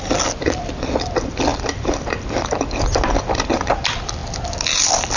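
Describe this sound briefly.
Close-up crunching and chewing of crispy deep-fried egg: quick crackly crunches throughout.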